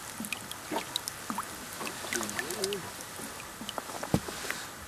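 Light water sounds against the side of a small boat: scattered small splashes and drips, with a single sharp knock about four seconds in.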